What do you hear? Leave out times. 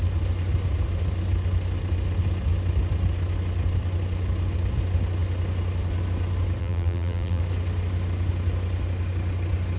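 Sonalika DI 734 tractor's diesel engine running steadily while its hydraulics tip a trolley loaded with brick mud.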